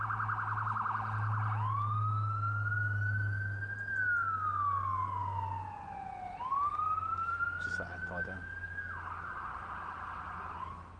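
Emergency vehicle siren: a fast warble for about two seconds, then a slow wail rising and falling in pitch, rising again and holding, before it fades out near the end.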